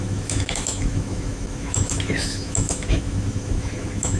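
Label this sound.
computer mouse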